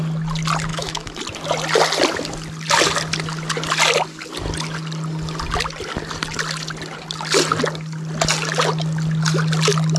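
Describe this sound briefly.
A boat motor hums steadily, with water splashing and slapping and scattered knocks throughout.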